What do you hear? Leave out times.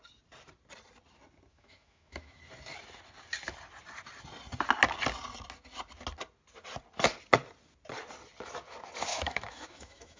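Cardboard tablet box and its paper inserts being handled: cardboard scraping and sliding and paper rustling in irregular rubs and knocks.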